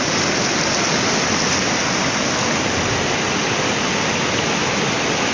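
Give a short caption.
Muddy floodwater rushing fast over a road, a steady loud rush of water.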